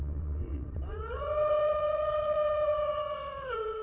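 A single wolf howl that rises about a second in to one long, steady note, then drops to a lower pitch near the end and fades. Before it, a low rumble from inside the car.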